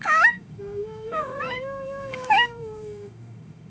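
Domestic cat meowing three times, short calls about a second apart that bend in pitch, over a long steady low tone that runs beneath them.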